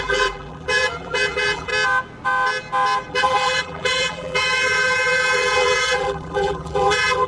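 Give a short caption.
Car horns honking from passing cars, several sounding together in long held blasts.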